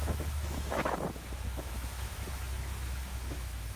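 Long-tail canal boat's engine running with a steady low drone, with wind buffeting the microphone.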